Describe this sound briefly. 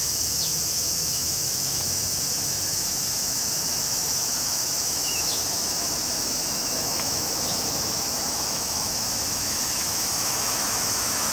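Steady, high-pitched shrill of an insect chorus, unbroken and even.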